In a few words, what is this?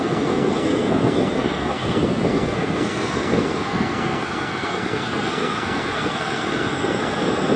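tractor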